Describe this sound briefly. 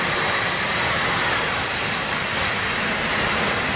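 MH-60S Seahawk helicopter's twin turboshaft engines running: a steady, loud rushing hiss with a thin high whine that climbs slightly in pitch.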